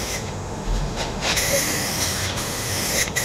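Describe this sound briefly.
Rust-Oleum aerosol spray paint can hissing in repeated passes, worked through a clip-on trigger handle.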